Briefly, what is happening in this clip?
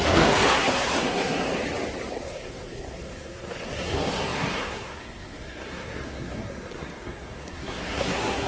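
Small sea waves washing in on a shallow sandy shore.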